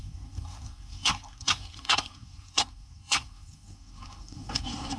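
Five sharp knocks at uneven intervals over about two seconds, followed near the end by faint rustling and light clicking.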